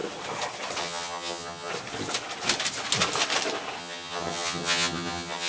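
English bulldog puppies grunting as they play-fight, with many short scratches and rustles scattered throughout.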